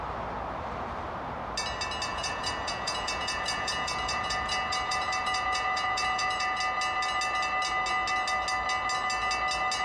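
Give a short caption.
Dutch level-crossing warning bells ring in rapid, evenly repeated strikes.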